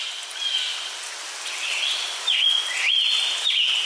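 Soft outdoor hiss with a series of high, thin whistling tones that swoop up and down, growing clearer in the second half.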